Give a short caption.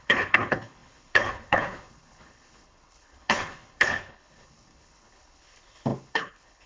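Rubber mallet knocking beehive panels together into their slots.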